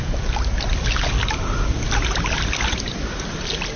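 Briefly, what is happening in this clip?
Small clicks and rustles of close handling over light wind.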